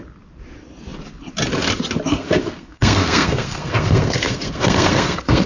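Cardboard boxes being handled and shifted, with cardboard scraping and rustling. It turns suddenly louder about halfway through, with a few dull thumps.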